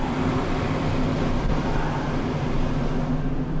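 Rooftop exhaust fan running: a steady hum over an even rush of air.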